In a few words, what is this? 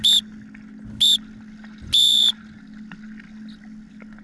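whistle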